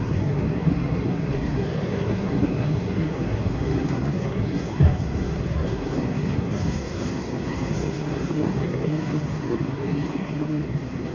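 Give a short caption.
Freight train of autorack cars rolling past at close range: a steady rumble of wheels on rail with clacking over the rail joints.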